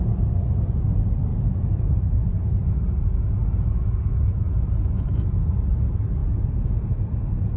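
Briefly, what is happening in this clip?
Steady low rumble of engine and road noise inside the cabin of a 2001 Audi A4 2.8 Quattro with a V6 engine, creeping in stop-and-go traffic.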